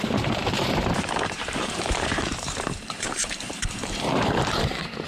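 Handling noise: clothing and shelter fabric rubbing and crackling against the camera's microphone as the camera is jostled. There is a denser, louder surge of rustling a little past the middle.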